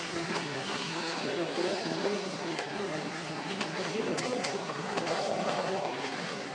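Outdoor ambience with indistinct voices murmuring in the background and a few light clicks.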